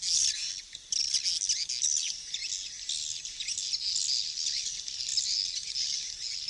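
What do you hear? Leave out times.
Swiftlets twittering in a dense, high-pitched chatter, the kind of swiftlet call played as a lure to draw the birds to a nesting house.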